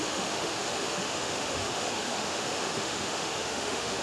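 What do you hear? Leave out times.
River water rushing steadily, a constant even noise of flowing water.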